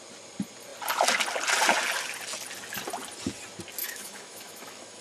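A small walleye splashing at the surface as it is scooped into a landing net, loudest for about a second and a half starting a second in, then water trickling off the net, with a few soft thumps.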